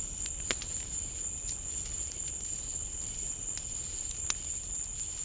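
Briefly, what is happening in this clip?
Night insects, crickets or katydids, calling in a steady high-pitched unbroken chorus, with a fainter lower trill beneath it. Scattered short clicks and a low steady rumble run underneath.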